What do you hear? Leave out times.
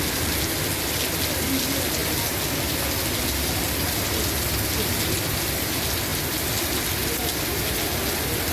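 Heavy rain falling steadily on tiled pavement, an even, unbroken downpour.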